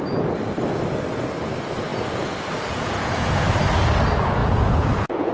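Class 60 diesel locomotive's Mirrlees eight-cylinder engine working as it hauls a loaded stone train, with wind buffeting the microphone. The low rumble grows louder about three seconds in and breaks off suddenly near the end.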